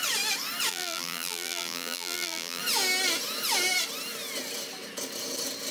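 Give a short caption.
Electric hand planer shaving end grain on a log top, its whine dipping and rising in pitch over and over as it is pushed across the wood.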